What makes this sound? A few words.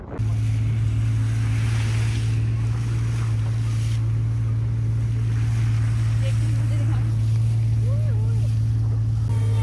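jeep engine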